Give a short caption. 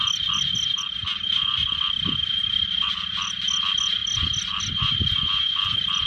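A steady chorus of frogs calling in fast, even pulses.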